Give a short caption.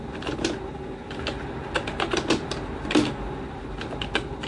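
Typing on a keyboard: irregular key clicks.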